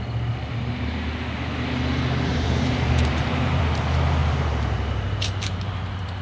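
A motor vehicle passing by: a low engine rumble that builds to its loudest around the middle and then fades away. A steady high insect trill runs underneath, and a few sharp ticks come near the end.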